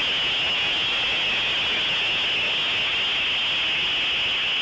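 Zipline trolley pulleys running fast along the steel cable, making a loud, steady, high whir.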